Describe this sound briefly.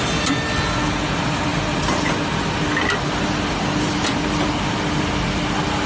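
Automatic double-end trim saw running: a steady motor hum and hiss, broken by a few sharp clacks at uneven intervals as the pine boards are clamped and moved through the trimming heads.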